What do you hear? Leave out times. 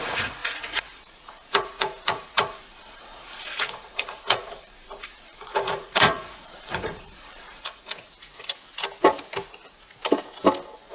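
Irregular clicks, clinks and light knocks of small steel parts handled at a lathe's quick-change toolpost, some with a short metallic ring.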